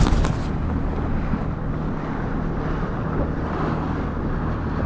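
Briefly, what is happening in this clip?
Steady drone of a motorboat's engine under wind buffeting the microphone.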